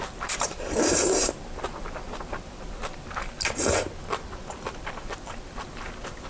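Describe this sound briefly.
Close-miked eating sounds: slurping and chewing japchae glass noodles with wet mouth smacks, and crunchy bites of pickled cucumber.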